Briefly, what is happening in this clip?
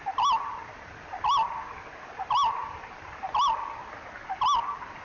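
Barbet calling.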